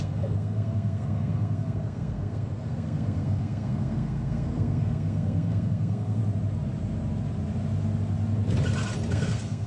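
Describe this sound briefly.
Inside a moving Solaris city bus: steady low drivetrain and road rumble, with a faint whine that glides up and down in pitch as the bus changes speed.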